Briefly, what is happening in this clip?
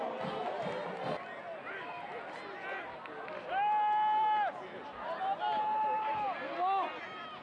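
Football crowd in the stands: many voices shouting and calling out together.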